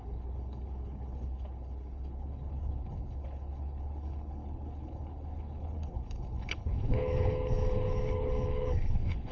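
Road and engine rumble heard from inside a car's cabin, with a car horn held for about two seconds a little past the middle as a truck cab swerves in close alongside: a warning honk. A run of light clicks follows near the end.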